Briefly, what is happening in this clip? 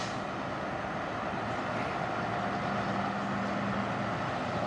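Semi-truck diesel engines running steadily as tractor-trailers drive slowly past, with a few short hisses.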